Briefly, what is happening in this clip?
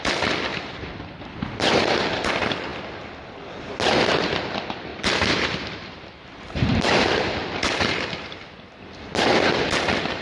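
Consumer fireworks battery (cake) firing shot after shot.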